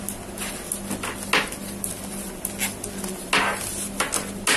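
Knitting needles clicking faintly and irregularly as a garter-stitch row is knitted, over a faint steady low hum.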